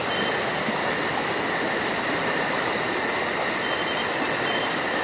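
A chorus of insects such as crickets: a high chirp pulsing about four times a second over a steady, shrill drone.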